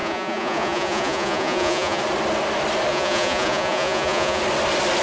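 The field of NASCAR Cup Series stock cars racing past at full throttle, many V8 engines overlapping in one loud, continuous sound that builds slightly as the pack goes by.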